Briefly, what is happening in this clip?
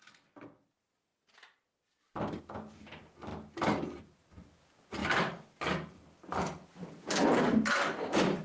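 Short scraping strokes of hand work on a knife: a few spaced, quieter strokes.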